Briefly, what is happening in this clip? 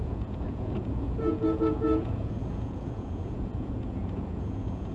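Passenger train running steadily, with the rumble of the coach and wheels heard through an open window.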